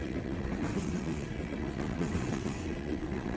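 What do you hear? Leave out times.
Tank cars of a freight oil train rolling past at speed: a steady rumble of steel wheels on rail with a regular clickety-clack as the wheels cross rail joints.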